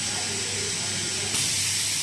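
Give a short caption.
Production-line machinery giving off a loud, steady hiss of air.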